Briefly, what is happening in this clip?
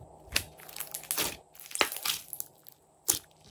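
Hands squeezing and pressing a large mass of glossy slime mixed with floam foam beads, giving irregular sharp pops and crunchy crackles with short quiet gaps between.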